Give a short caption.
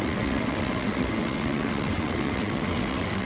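Steady low background hum throughout.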